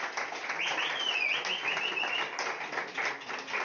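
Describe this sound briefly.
A small group of people applauding by hand, the clapping running on steadily.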